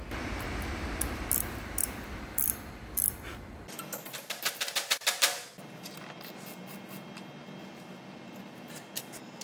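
Ball-peen hammer tapping a thin brass pad bolted onto a steel lathe-chuck hard jaw, bending it to the jaw's shape: about a dozen quick, light metallic taps over nearly two seconds, about halfway through. Before the taps come scattered clicks of the brass pads being handled.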